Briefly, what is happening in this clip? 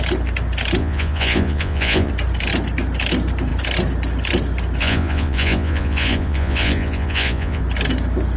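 Ratchet chain load binder being cranked to tension a securing chain.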